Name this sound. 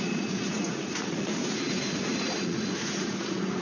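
telephone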